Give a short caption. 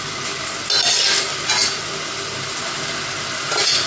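A metal spoon knocking and scraping against stainless steel pots as cooked chicken curry is spooned into a pot.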